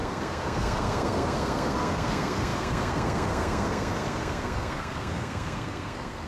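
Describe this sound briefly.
Surf breaking steadily on a sandy beach, with wind rumbling on the microphone.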